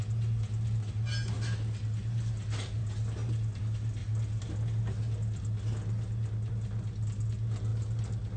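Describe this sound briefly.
1965 Ford Mustang V8 idling steadily with a low, even hum.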